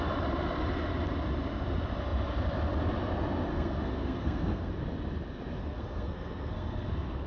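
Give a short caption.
Boeing 737-800's twin CFM56-7B turbofans at takeoff thrust during the takeoff roll, a loud steady jet roar.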